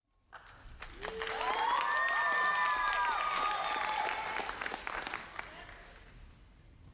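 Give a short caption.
Audience applauding, with shouted cheers and whoops over the clapping.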